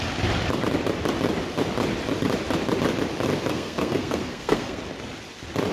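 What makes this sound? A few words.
fireworks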